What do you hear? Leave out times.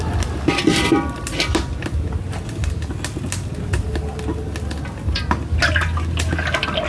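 A wood fire crackling in a clay stove.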